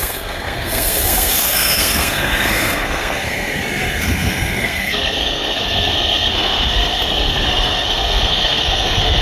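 Narrow-gauge steam tank locomotive Lyd (No. 190) running slowly past, with steam hissing. The hiss grows louder about a second in and settles into a steady higher hiss from about halfway.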